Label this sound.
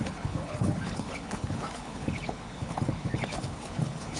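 quail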